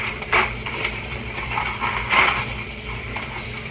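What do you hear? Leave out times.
Kitchen handling at a stovetop: a run of sharp knocks and clatters as cookware and packages are picked up and set down.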